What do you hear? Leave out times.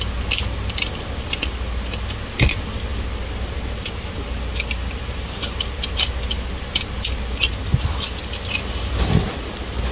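Irregular small clicks and taps of toy parts and hardware being handled during disassembly.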